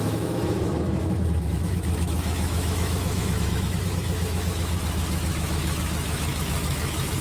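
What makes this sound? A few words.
truck engine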